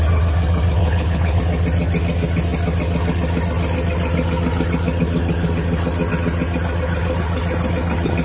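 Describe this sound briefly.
1990 Ford F-150's engine idling steadily.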